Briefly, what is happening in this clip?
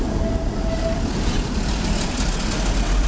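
Budapest tram rolling slowly around tight curves at a tunnel mouth, its wheels rumbling over the rails with thin, steady squeals at several pitches.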